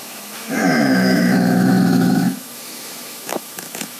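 A basset hound gives one low, drawn-out howl lasting about two seconds, its pitch dipping at the start and then held steady. This is the howl of a dog missing its owner who has gone out. Two faint clicks follow near the end.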